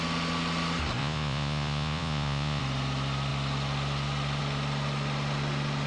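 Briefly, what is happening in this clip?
Triumph Trident 660's inline three-cylinder engine pulling at low road speed.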